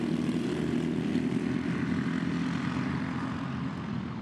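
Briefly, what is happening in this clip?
A pack of dirt-oval racing karts with box-stock clone engines, small single-cylinder four-strokes, running together at race speed. The engine noise is continuous, swelling and fading as the pack goes round the oval.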